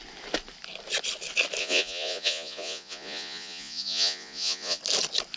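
Pocket knife cutting a fillet from a small smallmouth bass: irregular short scrapes and crunches as the stiff blade works along the fish's spine.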